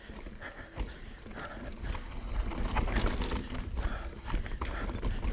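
Mountain bike riding down a rough trail: wind rumbling on the camera microphone and tyres on dirt, with the bike rattling and knocking sharply over bumps many times. The rumble grows louder about two seconds in.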